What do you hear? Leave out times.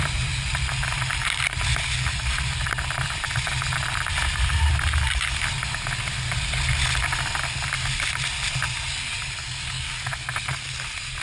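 Skis scraping and hissing over snow on a downhill run, with wind rumbling on the microphone and scattered clicks and crunches.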